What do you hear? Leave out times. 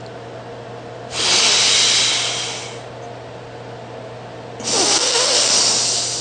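A man breathing slowly and deeply close to a clip-on microphone.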